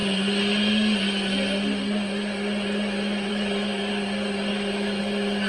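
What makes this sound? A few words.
blender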